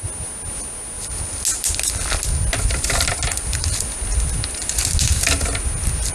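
A moose moving right up against a trail camera: sharp clicks and snaps of twigs and brushing, with low thudding from its steps and body close to the microphone. Under it runs the camera's faint steady high whine.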